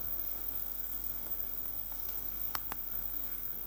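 A few faint computer-keyboard key clicks over a steady low hum.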